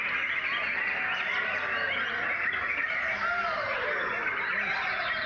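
Many caged white-rumped shamas (murai batu) singing at once: a loud, dense chorus of overlapping whistles, trills and chirps.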